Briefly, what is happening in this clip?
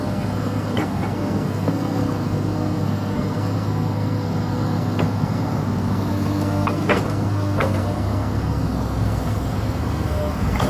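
Komatsu PC200 hydraulic excavator's diesel engine running steadily while it digs, with scattered sharp knocks and scrapes of the bucket on soil and stones.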